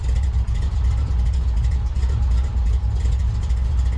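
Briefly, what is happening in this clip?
Car engine idling: a steady low rumble.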